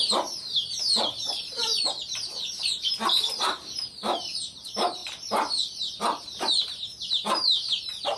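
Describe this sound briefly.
Chickens clucking.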